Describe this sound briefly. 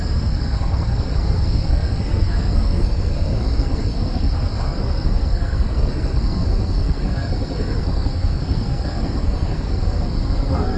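Insects chirring in a steady, high, even drone over a low continuous rumble, with a few faint chirps.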